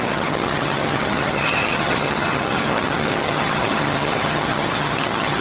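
Vintage streetcar rolling slowly around a curve toward the listener: a steady running noise with a faint high whine through the middle and a short chirp about one and a half seconds in.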